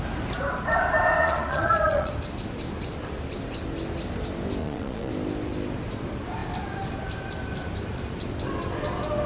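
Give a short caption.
Small birds chirping in quick high-pitched runs throughout.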